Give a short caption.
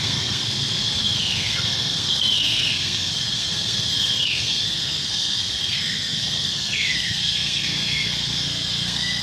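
Steady drone of insects.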